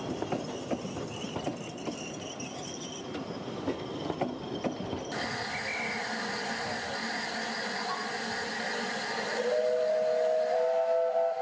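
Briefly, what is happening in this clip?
Narrow-gauge passenger carriages rolling past, their wheels clicking steadily over the rail joints. After a cut.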